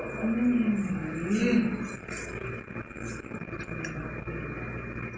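A person's voice making two short wordless 'hmm' murmurs about a half and one and a half seconds in, followed by a few faint clicks from handling the food in its plastic container.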